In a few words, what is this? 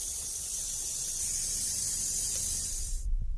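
hiss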